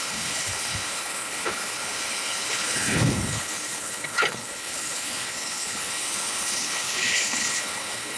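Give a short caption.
Steady background hiss.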